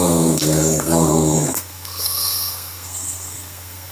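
A dog growling low and steadily, two growls back to back that stop short a little under two seconds in, while the dogs bicker.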